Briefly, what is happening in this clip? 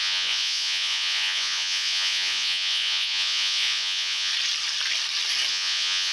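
Chopped vegetables sizzling in hot oil in a steel kadai as they are stirred with a spatula: a steady, loud hiss.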